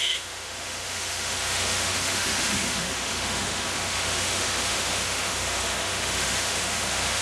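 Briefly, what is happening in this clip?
Fast-flowing floodwater rushing and spilling over a concrete barrier, a loud, steady rush of water.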